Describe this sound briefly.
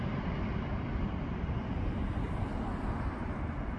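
Jet airliners on final approach passing low overhead one after another.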